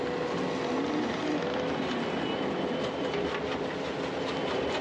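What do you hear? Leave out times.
Engine of a machine running steadily with a low hum.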